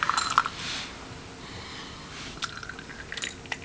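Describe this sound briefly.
Light clicks and clinks of tableware being handled.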